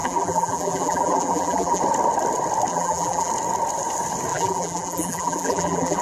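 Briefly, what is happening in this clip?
Underwater recording on a dive.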